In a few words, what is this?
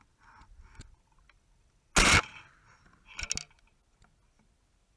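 shotgun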